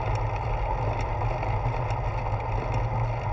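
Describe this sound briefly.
Steady rumble of wind and road vibration picked up by a handlebar-mounted GoPro Hero 4 on a moving bicycle, with many small clicks and rattles as the mount is shaken by the road surface.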